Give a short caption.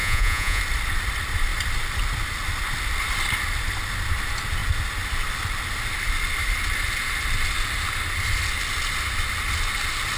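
Waterfall rushing steadily over rock, with irregular low rumbles and knocks on the microphone as the camera moves.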